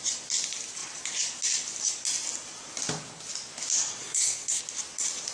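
Light, irregular metallic clicks and taps of a small screwdriver working grease onto a titanium clevis pin and towards the lever's pin hole, about two or three clicks a second. A single duller thump comes about three seconds in.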